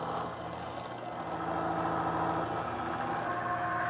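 Milling machine spindle running while an end mill cuts a notch in the end of a small metal part clamped in a vise: a steady machine hum with a higher tone joining about three and a half seconds in.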